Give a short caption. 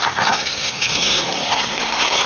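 Thomas and Friends Crash and Repair Bash toy engine on plastic track, with continuous plastic clattering and several sharp knocks scattered through as it crashes into break-apart scenery and the pieces fall.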